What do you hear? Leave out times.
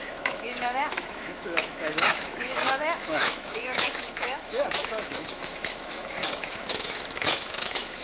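Indistinct voices talking some way off, over a run of crisp crunching and scraping of snow under skis and boots.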